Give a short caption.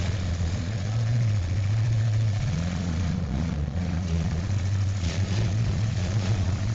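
Engines of full-size demolition derby cars running loudly, their pitch rising and falling as they are revved.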